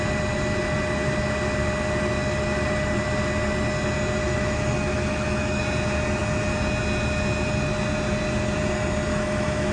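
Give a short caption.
Helicopter engine and rotor heard from inside the cabin: a loud, steady whine over a dense rumble as it lifts off and climbs.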